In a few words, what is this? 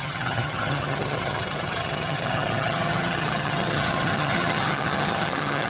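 tractor engine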